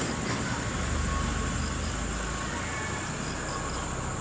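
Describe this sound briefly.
A vehicle passes on the road.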